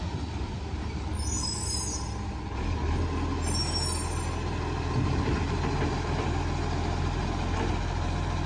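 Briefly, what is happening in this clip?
Iveco garbage truck's diesel engine running as it creeps up to the bins.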